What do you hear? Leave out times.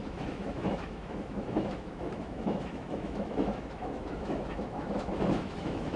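JR 381 series electric train running at speed, heard from inside the passenger cabin: a steady rumble of wheels on rail.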